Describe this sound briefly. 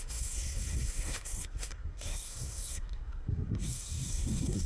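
Aerosol spray paint can hissing in a dozen or so bursts of varying length, stopping and starting sharply between them, as a graffiti piece is painted. A low rumble runs beneath.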